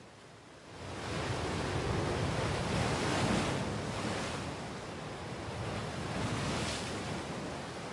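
Sea surf washing onto a sandy beach, coming in about half a second in and swelling twice as waves break.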